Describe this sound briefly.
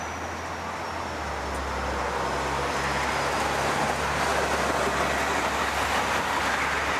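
City street traffic: a steady wash of road noise.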